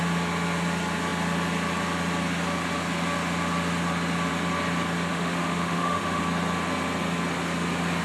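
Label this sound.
train engine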